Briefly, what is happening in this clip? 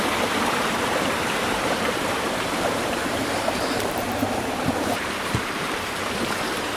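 A shallow, rocky river rushing over stones, a steady hiss of running water that slowly fades.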